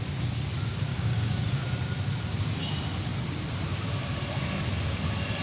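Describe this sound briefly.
Steady low rumble of background noise, with a thin high-pitched whine held almost throughout.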